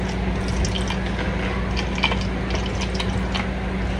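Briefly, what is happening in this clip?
Water being poured from a bottle into a cup, faint, with scattered small ticks and drips over a steady low hum.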